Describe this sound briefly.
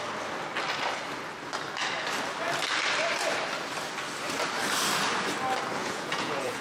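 Ice hockey play in an indoor rink: a scatter of sharp cracks and knocks from sticks, puck and bodies hitting the boards.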